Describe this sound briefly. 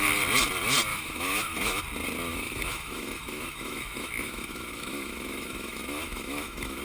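KTM 200 two-stroke dirt bike engine being ridden hard on a rough trail, close to a handlebar-mounted camera. Its pitch rises and falls again and again as the throttle is worked, with knocks and rattles from the bumps.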